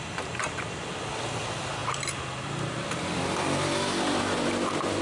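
A vehicle engine running near the workshop, its sound swelling to a peak about four seconds in and then easing, as if passing by. A couple of sharp metal clinks come from the clutch assembly being worked off its shaft.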